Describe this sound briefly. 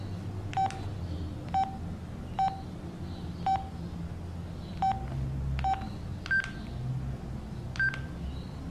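Alcatel OT-S121 mobile phone keypad beeps as its menu is scrolled: about twenty short single beeps at uneven intervals, mostly at one pitch with a few higher ones mixed in.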